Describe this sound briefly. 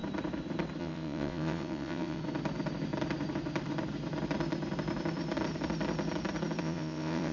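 Semi truck's diesel engine at full throttle pulling a weight-transfer sled.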